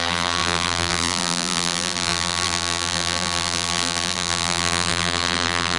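Excavator diesel engine revving up and then running steadily at high revs while the boom lifts the bucket.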